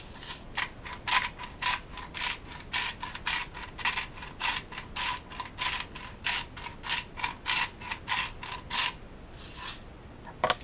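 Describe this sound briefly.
Hand-turned spice grinder clicking as it grinds seasoning into the pan. A few scattered clicks come first.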